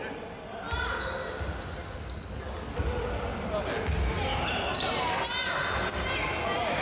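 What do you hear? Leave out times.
Basketball bouncing on a hardwood gym floor during a game, with players' voices, echoing in a large indoor hall.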